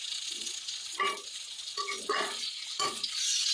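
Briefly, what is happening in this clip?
Brinjal pieces frying in sesame oil, a faint steady sizzle, while a perforated metal spatula turns them, knocking and scraping against the metal pan several times with short ringing clinks.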